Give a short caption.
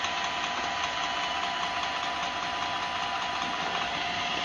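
iRobot Roomba robot vacuum driving across carpet.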